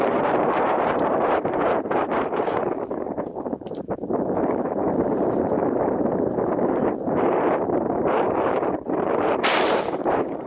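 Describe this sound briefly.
A 10mm semi-automatic pistol fired at plastic jug targets.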